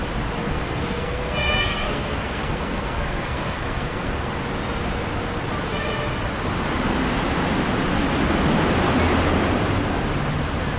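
City street ambience: a steady wash of traffic noise that swells for a few seconds from about seven and a half seconds in, with a couple of brief high-pitched sounds around one and a half and five and a half seconds in.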